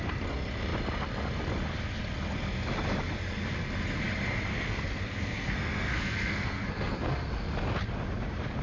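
Motorcycle engine running steadily, with wind noise on the microphone.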